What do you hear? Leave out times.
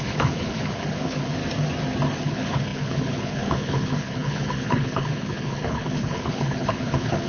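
Electric meat grinder running steadily, its auger crushing candy-coated chocolates into paste, with scattered cracks and crunches from the candy shells over the motor's hum.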